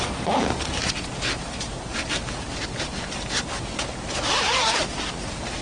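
A nylon belt pouch being worked free of a backpack's straps and handled, making a run of short rasps and clicks. A longer ripping rasp comes about four and a half seconds in.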